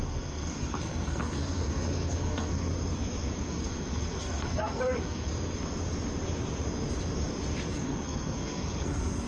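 Steady high-pitched chorus of crickets and other night insects, with a low steady hum beneath. A few sharp knocks of tennis balls are heard, and there is a short rising squeak about four and a half seconds in.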